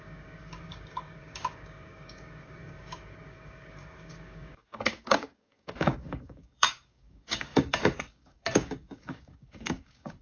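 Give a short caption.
Dishes and utensils being handled: scattered clicks and knocks as rice is scooped from a rice cooker with a plastic paddle and bowls are set down, ending in a ringing clink as the ceramic lid of a donabe clay pot is lifted.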